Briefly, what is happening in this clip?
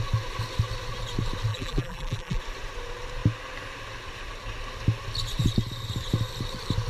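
Onboard an electric indoor go-kart at speed: the motor's whine rises and falls with speed through the corners, with a steady rumble and thumps of wind and chassis vibration on the camera. Now and then the tyres squeal or scrape in a corner.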